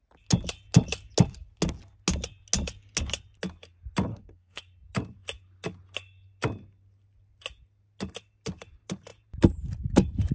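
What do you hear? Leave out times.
Spring-loaded needle meat tenderizer pressed again and again into a raw sheep carcass on a wooden board.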